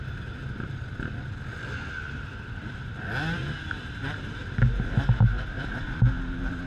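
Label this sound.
dirt bike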